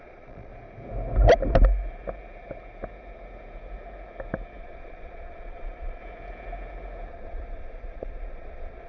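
Underwater ambience picked up by a speargun-mounted camera: a steady hiss with faint hum. About one and a half seconds in comes a short burst of loud knocks and clicks, then a few lighter clicks.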